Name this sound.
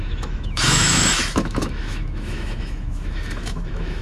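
power drill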